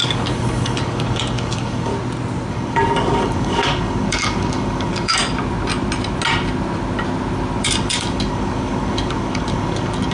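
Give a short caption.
Steel screws and a steel gusset plate being handled against a steel grinder base.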